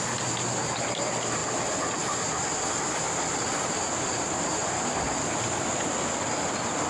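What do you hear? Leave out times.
Steady, high-pitched chorus of field insects.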